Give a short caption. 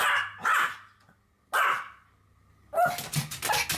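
Pomeranian barking repeatedly in quick groups of two to four short barks.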